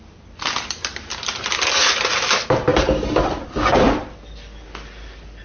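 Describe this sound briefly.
Paper air-fryer liner crinkling as it is handled.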